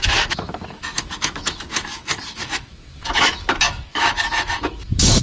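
Hand scraping and rubbing strokes on the steel angle iron battery brackets of an electric golf cart's battery bay, cleaning off rust and dirt so the batteries sit flat; the strokes come irregularly. About five seconds in, a much louder, steady rushing noise starts suddenly.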